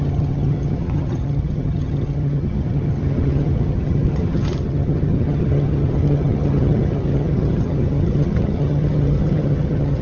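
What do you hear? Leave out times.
Cabin noise of a Boeing 787-9 during its takeoff roll and liftoff: the GEnx-1B turbofans at takeoff thrust, a loud steady rumble heard over the wing.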